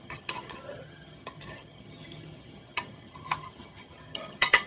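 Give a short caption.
Metal utensil clinking and scraping against the inside of an opened sardine tin while scooping out sardines: scattered sharp clicks at irregular intervals.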